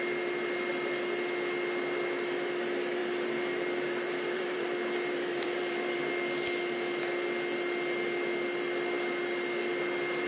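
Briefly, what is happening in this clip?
Vacuum cleaner running steadily with a constant hum and whine, its floor nozzle being drawn through a St Bernard's coat.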